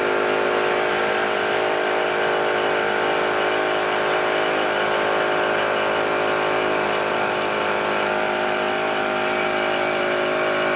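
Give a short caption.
An engine running steadily at a constant speed.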